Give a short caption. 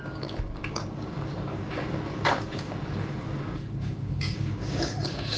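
Close-miked eating sounds: wet chewing and smacking of spicy pork pickle eaten by gloved hand, with many short sharp clicks and light knocks from the plastic container it is held in.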